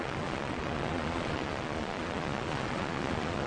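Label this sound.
ocean waves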